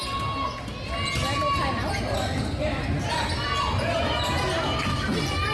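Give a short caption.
Sounds of a basketball game in a gym: a basketball bouncing on the hardwood court, with sneaker squeaks and players and spectators calling out throughout.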